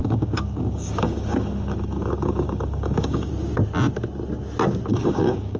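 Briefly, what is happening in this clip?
Hands working a plastic console trim cover loose: scattered light clicks and rattles of plastic.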